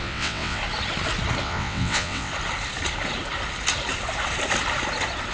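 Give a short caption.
Swimmer doing front crawl, splashing steadily through pool water.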